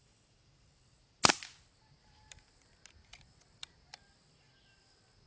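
Brocock Atomic XR .22 regulated PCP air pistol firing one shot about one and a half seconds in: a single sharp crack with a short ringing tail. It is followed by several light metallic clicks as the side lever is cycled to cock and load the next pellet.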